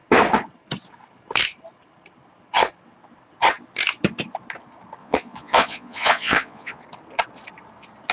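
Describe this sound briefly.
Hands opening sealed trading-card boxes and their packaging: irregular crinkling, tearing and cardboard clicks.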